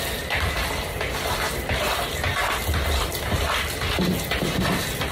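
Hands squeezing and kneading raw ground turkey mixed with oats and eggs in a bowl: faint, irregular wet squishes.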